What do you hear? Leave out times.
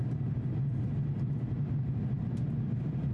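Steady cabin noise inside an Airbus A350-900 climbing out after takeoff: its Rolls-Royce Trent XWB turbofans and the airflow past the fuselage. It is a constant low hum with an even hiss over it.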